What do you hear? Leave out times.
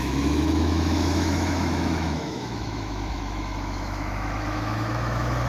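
Wheel loader's diesel engine running as it works moving fill dirt.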